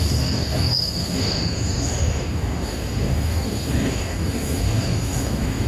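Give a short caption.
Freight train of double-stack container well cars rolling past at speed, a steady rumble and clatter of steel wheels on the rails.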